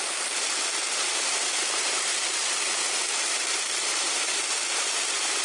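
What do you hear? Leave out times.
Avro Lancaster's Rolls-Royce Merlin piston engines running as the bomber taxis past, a loud, unbroken drone whose tone shifts slightly as the aircraft draws near.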